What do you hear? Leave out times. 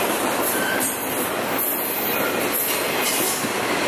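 A long train rolling past close by at speed: a steady, loud rushing clatter of steel wheels on the rails, with brief dips and clacks as the cars go by.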